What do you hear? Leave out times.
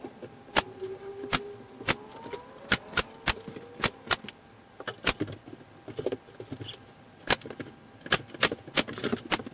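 Pneumatic nail gun firing into a wooden cabinet, a string of sharp cracks.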